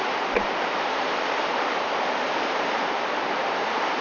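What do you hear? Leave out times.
Waterfall pouring through a narrow rock gorge, a steady loud rushing of water that never changes.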